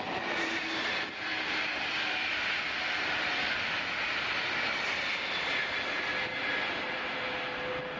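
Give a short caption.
A high-speed electric passenger train passing at speed: a steady rush of air and wheels on the rails, with faint tones sliding slowly downward.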